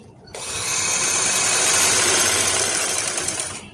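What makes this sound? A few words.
sewing machine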